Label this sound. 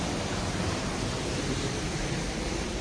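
waterfall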